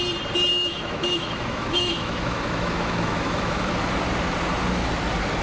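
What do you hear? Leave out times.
Forklift engine running steadily while lifting a heavy crate.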